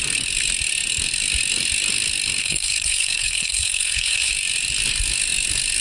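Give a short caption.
Mountain bike's rear freehub ticking as a fast steady buzz while the bike coasts, over tyre rumble and knocks from rough dirt ground.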